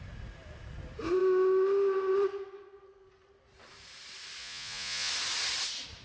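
Steam locomotive whistle blown once, a loud blast of about a second. A couple of seconds later comes a rising hiss of steam venting from the cylinder drain cocks, which stops abruptly.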